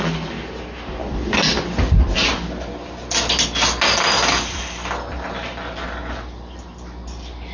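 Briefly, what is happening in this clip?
A Beyblade spinning top and its launcher being test-launched on a laminate floor: a series of sharp plastic clicks and clatters.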